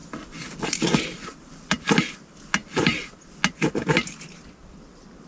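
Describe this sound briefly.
Knife cutting raw meat on a plastic cutting board: soft slicing and scraping.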